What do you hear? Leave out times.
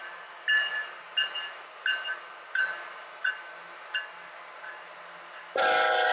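Union Pacific diesel freight locomotives sounding their multi-note air horn in three blasts.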